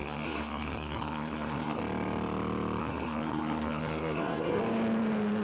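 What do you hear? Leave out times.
Racing car engines running on a circuit, their pitch shifting up and down, steady rather than a single pass-by.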